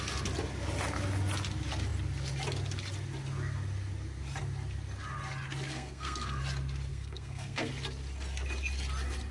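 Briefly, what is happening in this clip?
Old tractor wiring being handled by hand: wires rustling and scraping against the metal bodywork.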